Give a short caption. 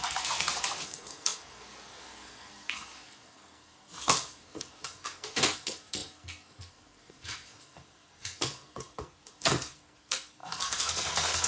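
A crow bathing in a plastic tub of water, splashing as it dips and flaps its wings. Several longer bursts of splashing, with many short sharp splashes and knocks in between.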